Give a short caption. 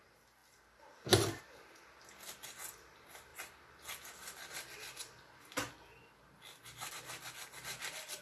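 A knife slicing and scraping the rind off a pineapple, in short rasping strokes against the fruit and a plastic cutting board.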